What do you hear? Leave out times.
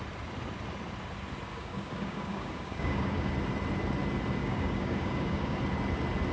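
Steady aircraft engine noise from on board, with a constant whine over a low hum.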